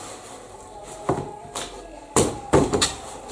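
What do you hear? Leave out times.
Cardboard box handled with gloved hands: rustling and scraping of the cardboard with several sharp knocks.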